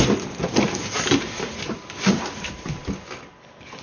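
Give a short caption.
Cardboard flaps of a large shipping box being pried and pulled open.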